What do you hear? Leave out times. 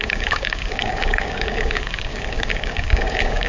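Underwater sound taken through a camera's waterproof housing.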